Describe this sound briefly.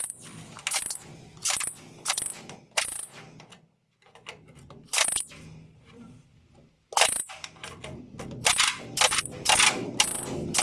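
Pneumatic air hammer with a chisel bit fired in short bursts against the riveted aluminium stem strip of a Kazanka 5M4 boat, chiselling it off. The bursts come in irregular clusters.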